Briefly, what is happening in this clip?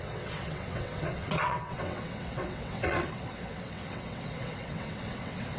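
A metal spoon or ladle scraping and stirring in a large pot of curry.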